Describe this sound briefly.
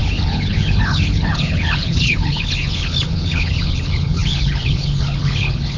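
Domestic turkeys calling: scattered short clucks and yelps.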